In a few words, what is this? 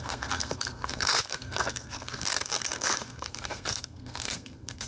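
foil wrapper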